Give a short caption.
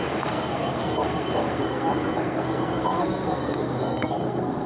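Jet engines of a taxiing Boeing 767 at idle thrust: a steady engine noise with a faint high whine.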